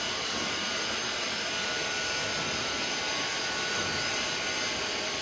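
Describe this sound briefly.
Agitator drive of a stainless steel process reactor running during a water trial: a steady mechanical running noise with several faint, even tones laid over it.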